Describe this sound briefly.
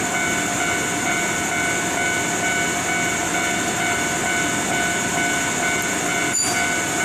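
Kintetsu electric train standing at a platform, its onboard equipment giving a steady hum with a few held tones.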